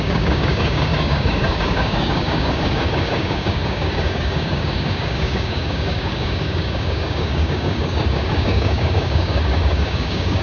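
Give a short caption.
Freight train of tank cars rolling past close by: a steady rumble of steel wheels on the rails.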